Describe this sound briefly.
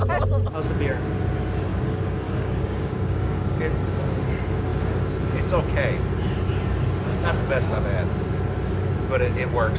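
A boat's engine runs with a steady low drone under indistinct voices.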